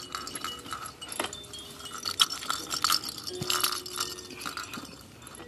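A baby car seat's fabric canopy being handled and pulled down: cloth rustling with irregular small plastic clicks and knocks.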